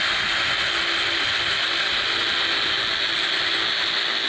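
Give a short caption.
Two sharp knocks.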